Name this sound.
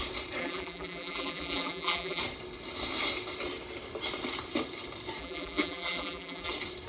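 shredded paper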